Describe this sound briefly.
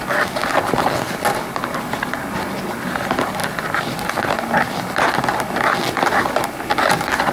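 Thin knitting needles clicking softly and irregularly as a row of knit stitches is worked.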